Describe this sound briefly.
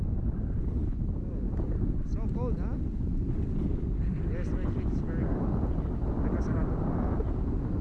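Wind buffeting the microphone of a camera carried on a tandem paraglider in flight, a steady low rumble.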